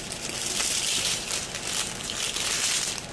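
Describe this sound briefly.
Small plastic bags of diamond painting drills crinkling and rustling as they are handled.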